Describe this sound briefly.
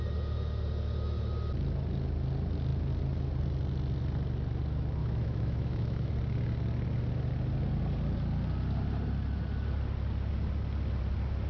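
Side-by-side UTV engine running steadily while riding a trail, with a haze of tyre and wind noise.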